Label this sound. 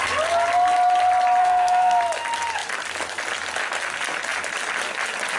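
crowd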